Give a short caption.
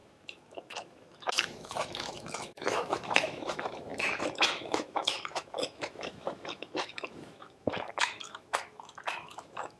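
A person chewing and biting mouthfuls of curry-dipped puri.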